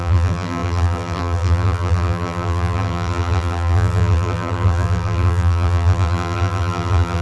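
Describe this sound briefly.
Farm tractor's diesel engine running steadily at low speed, heard close up from the driver's seat.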